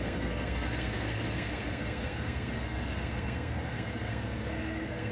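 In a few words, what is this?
vehicle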